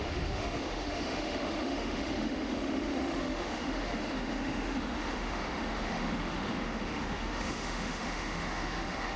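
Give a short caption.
Class 158 diesel multiple unit running close past on the track.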